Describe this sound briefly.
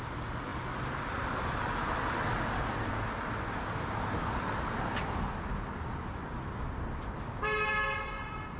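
City street traffic running steadily, with a low rumble of engines and tyres.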